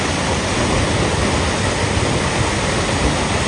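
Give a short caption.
Steady rushing of a mountain waterfall pouring down rocks.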